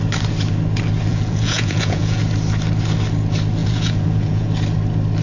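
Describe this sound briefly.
Isuzu Erga Mio city bus's four-cylinder diesel idling steadily while the bus stands still, heard from inside the cabin, with scattered clicks and rattles.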